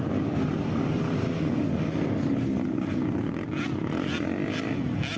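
Several motocross dirt bikes running together, their engines revving and overlapping as the riders race through a corner.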